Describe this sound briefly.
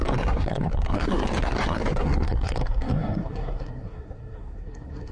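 Loud, continuous crashing noise with rapid knocks and rattles, and wind buffeting the dashcam microphone, as a vehicle goes off a snowy mountain road and tumbles.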